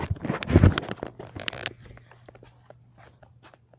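Rustling and crackling handling noise from the recording iPad being moved about, with many sharp clicks, heaviest in the first two seconds and then thinning to scattered clicks.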